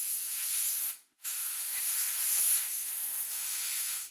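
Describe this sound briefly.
Compressed-air blow gun hissing: three short puffs.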